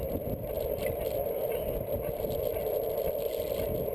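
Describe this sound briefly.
Steady wind noise and road rumble on the microphone of a camera carried on a moving bicycle, with a few faint clicks and rattles.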